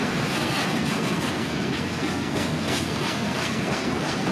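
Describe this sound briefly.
A Norfolk Southern freight train's heavily loaded steel-coil cars rolling past close by: a steady rumble of wheels on rail, with sharp clacks now and then as the wheels cross the rail joints.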